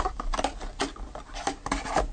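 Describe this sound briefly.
Foil-wrapped Bowman Chrome baseball card packs crinkling and clicking as they are handled and pulled from their cardboard box.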